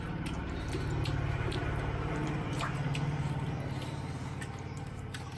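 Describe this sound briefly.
Close-up eating sounds: scattered small clicks and squishes of fingers working rice and lips smacking.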